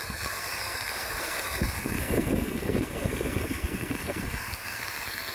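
Small foldable quadcopter drone hovering overhead, its four propellers giving a steady high buzz. From about one and a half to four and a half seconds in, a louder low buffeting rumble hits the microphone.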